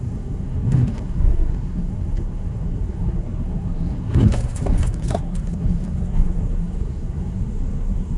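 Car driving on a gravel road, heard from inside the cabin: a steady low road and engine rumble, with light clinking rattles about half a second in and a cluster of them around the middle.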